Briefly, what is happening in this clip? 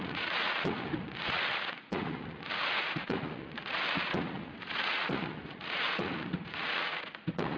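Grave Shaker 210-shot compound firework cake firing.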